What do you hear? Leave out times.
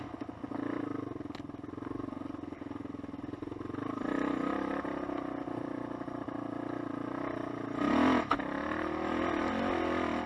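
Suzuki LT-Z400 quad's single-cylinder four-stroke engine running under way.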